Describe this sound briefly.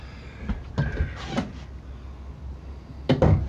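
Wooden RV cabinet doors being opened and shut by hand: a series of knocks and latch clicks.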